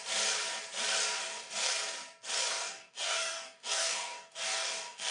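DeWalt DW508S 800-watt hammer drill running with a 10 mm bit boring into thin steel. Its steady motor whine sits under a loud grinding noise that swells and fades in even pulses, about three every two seconds.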